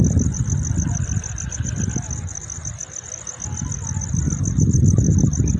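Night insects trilling in a steady, fast-pulsing high chorus, over a low rumble of distant thunder that is strongest just at the start, dies down midway and swells again near the end.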